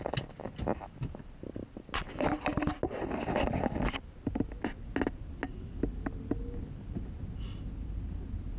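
Irregular sharp clicks and knocks, dense at first and thinning out about five and a half seconds in, followed by a low steady rumble.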